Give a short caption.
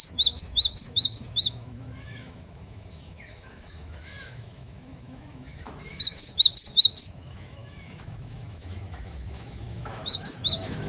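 Cinereous tit (gelatik batu) singing its two-note 'wu-cit wu-cit' phrase in three rapid bouts. Each bout alternates a higher and a lower note; the first bout is the longest and the last is the shortest.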